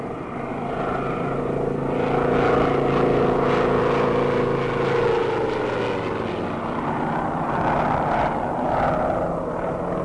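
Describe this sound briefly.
Propeller-driven fighter planes' piston engines droning.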